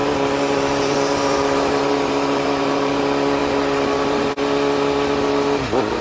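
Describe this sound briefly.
Kawasaki Z900's inline-four engine and exhaust running under way on the highway, with a steady rush of wind.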